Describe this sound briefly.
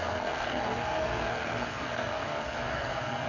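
Dremel rotary tool with a sanding drum grinding a notch into a plastic engine cover, a steady high motor whine.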